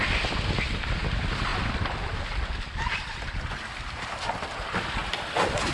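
Wind buffeting the microphone in a heavy low rumble, over the rush of water along the hulls of a Seacart 30 trimaran under sail; the buffeting eases a little about three and a half seconds in.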